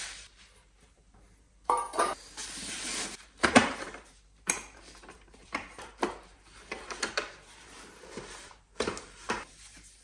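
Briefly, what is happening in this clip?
Tabletop handling sounds: a run of sharp knocks and clatter as metal tins, glass bowls and a hand-held rotary tool are moved and set down on a hard table.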